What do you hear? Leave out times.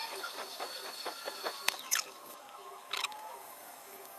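Shielded metal arc (stick) welding on a steel pipe.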